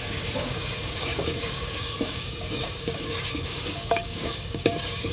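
Wooden spoon stirring and scraping onion-tomato masala in a clay pot, over a steady sizzle of the masala frying in oil. A couple of sharp knocks of the spoon against the pot near the end.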